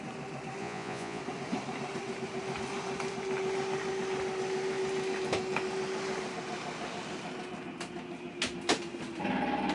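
A machine or motor runs with a steady hum and scattered clicks and rattles. Near the end it goes louder and changes tone for about a second, then cuts off suddenly.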